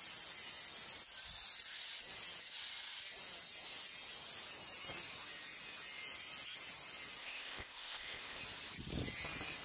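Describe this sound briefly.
Handheld electric angle grinder grinding a steel hoe head, a steady high-pitched whine with the grinding hiss of the disc on metal.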